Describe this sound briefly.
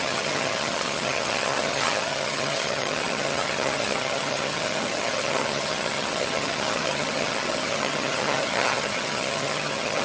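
Pet force dryer running steadily, blowing air through its corrugated hose onto a wet husky's coat: rushing air with a constant whine.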